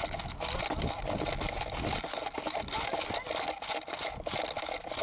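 Irregular crunching and scraping of footsteps and gear while moving on foot across dry, hard dirt, with rustling and knocking against the body-worn camera.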